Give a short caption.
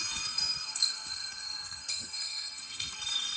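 Experimental sound-art performance: many overlapping high, sustained tones like chimes or struck metal, shifting and layered over a low, irregular rumble.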